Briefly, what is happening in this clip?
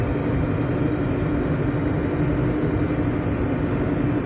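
Diesel engine of a JCB 526 telehandler running steadily while the telescopic boom is lowered.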